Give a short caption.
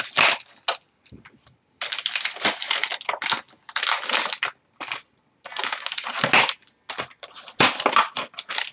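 2013 Playbook football card packs being opened by hand: wrappers torn and crinkled and cards handled, in repeated short rustling bursts with a few sharp clicks and brief pauses between.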